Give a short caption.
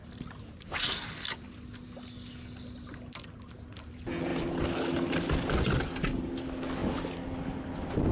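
Bass boat's motor running.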